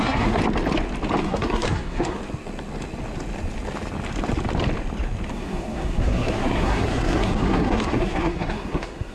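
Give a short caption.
Wind buffeting the microphone, over the rolling noise of an electric mountain bike's tyres on a dirt and dry-leaf trail, with short rattles and knocks from the bike over bumps.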